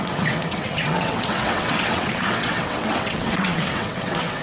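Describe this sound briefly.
Many rats scurrying and clambering around a plastic bucket trap, their claws making a steady stream of small scratches and ticks.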